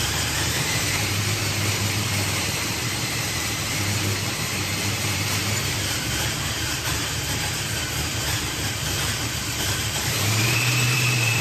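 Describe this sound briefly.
Supercharged V8 with a blow-through carburetor running on an engine dyno at a steady fast idle.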